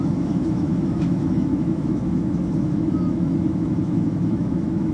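Steady low rumble of engine and airflow noise heard inside the cabin of a Boeing 767-300ER airliner, unchanging throughout.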